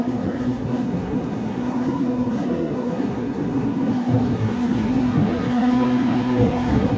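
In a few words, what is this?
farm machine engine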